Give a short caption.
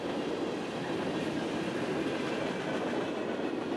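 Mixed freight train of boxcars, tank cars and hoppers rolling past, its steel wheels running steadily on the rails.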